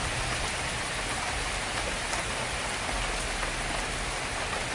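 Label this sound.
rain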